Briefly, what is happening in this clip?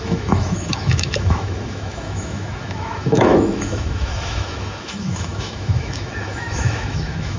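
Paint spray gun and its parts being handled and wiped with a cloth: soft rubbing and small clicks.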